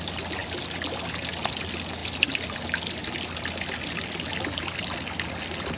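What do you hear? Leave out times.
Steady rushing background noise with a low hum underneath and faint scattered high chirps or ticks.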